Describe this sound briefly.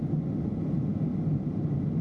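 Aircraft cabin noise in flight.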